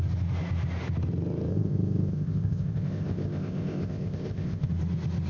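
Honda Wave 125's single-cylinder four-stroke engine running through an aftermarket dual-tip muffler, with a few short throttle blips that raise its pitch briefly.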